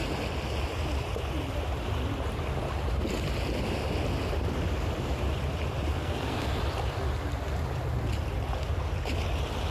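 Small waves lapping gently at the water's edge, with a low steady rumble beneath and a couple of faint clicks.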